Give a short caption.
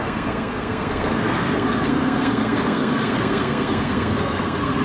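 Rhaetian Railway Ge 3/3 shunting locomotive rolling past on the station tracks.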